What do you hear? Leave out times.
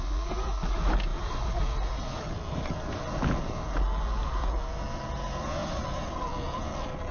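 72-volt Eride Pro SS electric dirt bike riding a trail.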